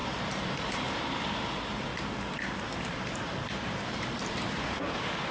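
Silicone spatula mashing and stirring softened butter in a bamboo bowl: faint squishing with scattered light taps against the wood, one louder tap about five seconds in.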